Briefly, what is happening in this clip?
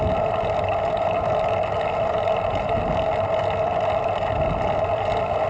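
Steady wind and road rumble from a riding bicycle picked up by its mounted action camera, with a constant even drone and no break or change in pace.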